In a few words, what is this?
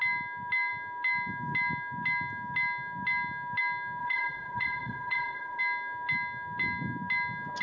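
crossing bell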